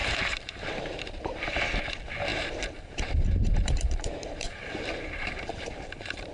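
Footsteps through long grass with rustling of clothing and gear close to the microphone, broken by scattered sharp clicks. A low rumble of handling noise comes about three seconds in.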